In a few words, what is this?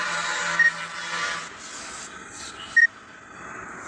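spray gun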